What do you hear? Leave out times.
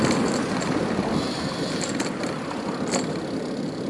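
City street traffic heard from a moving bicycle: a steady rush of cars.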